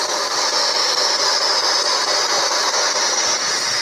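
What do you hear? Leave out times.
Radio static from a spirit box used to listen for spirit voices: a steady, unbroken hiss.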